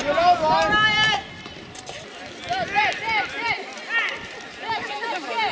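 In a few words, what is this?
people shouting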